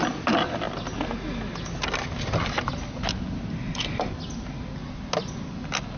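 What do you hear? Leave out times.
Small toy car and a plastic carry case being handled.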